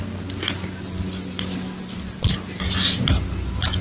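A few faint, scattered clicks, the two loudest about two and a half seconds in and just before the end: fingertip taps on a smartphone touchscreen.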